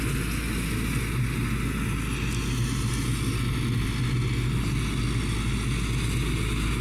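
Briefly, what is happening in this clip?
Massey Ferguson 385 tractor's diesel engine running steadily under load as it pulls a straw cutter through rice straw.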